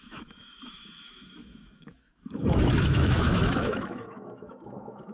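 Underwater, a sudden loud rush of bubbles past the camera about two and a half seconds in, holding for a second and a half and then fading. Before it, a faint steady hum with a few soft clicks.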